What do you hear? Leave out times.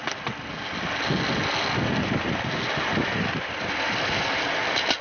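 Hand-pushed rail trolley rolling along the track, its wheels rumbling steadily on the rails.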